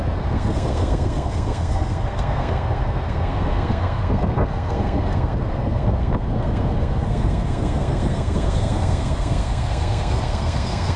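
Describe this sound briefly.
Steady wind buffeting the microphone of a road bike's onboard camera at about 40 km/h, a loud rumbling rush.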